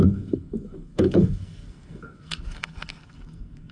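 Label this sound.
kayak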